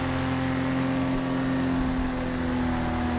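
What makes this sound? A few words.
paramotor engine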